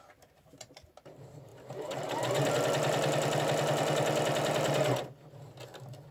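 Domestic sewing machine stitching a twin-needle seam in jersey: the motor starts slowly, speeds up about one and a half seconds in to a steady run, and stops a little after four and a half seconds in. A few small handling clicks come before it.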